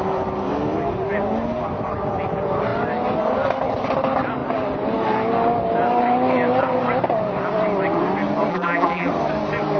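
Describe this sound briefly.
Several rallycross race cars' engines racing around the circuit, their notes overlapping and rising and falling as they rev, change gear and pass.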